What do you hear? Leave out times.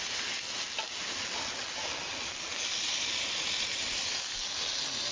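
Food frying in hot fat in a pan on a camp stove, with a spatula working it.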